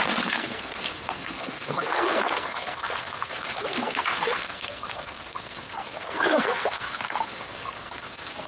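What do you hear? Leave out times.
Water splashing several times in a shallow creek as a small hooked trout is played and netted.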